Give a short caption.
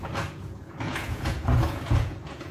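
Plastic carrier bag rustling and crinkling with small knocks as hands rummage in it and pull out a wet catch.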